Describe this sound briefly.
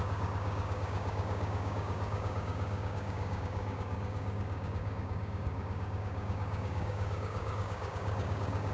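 Mitsubishi Aero Midi bus's 6D17 inline-six diesel engine idling with a steady low hum. It grows louder.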